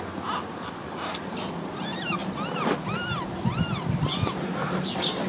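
Young ferret kits squeaking in the nest: a faint series of short, high, arching squeaks, coming thickest in the middle.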